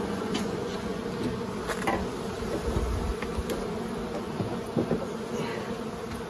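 Honey bees buzzing around an open hive frame: a steady, even hum of many bees.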